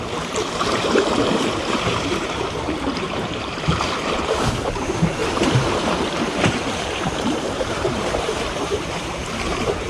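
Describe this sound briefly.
Small sea waves lapping and splashing against shoreline rocks, a steady wash with many small crackles.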